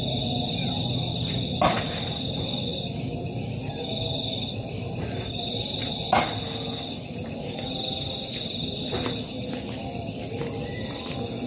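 Two thrown knives hitting a hanging wooden target, each a short loud thud into the wood, about four and a half seconds apart. Crickets chirp steadily underneath.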